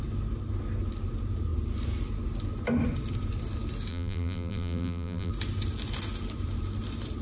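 Banana pancake batter frying in butter in a nonstick pan: a steady sizzle with small crackles and pops. One short, louder knock about two and a half seconds in.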